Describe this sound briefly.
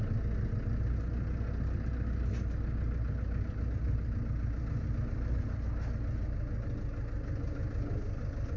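A Zetor 6711 tractor's four-cylinder diesel engine running steadily as the tractor is driven, heard from inside the cab. Occasional short clicks and knocks are heard over the engine.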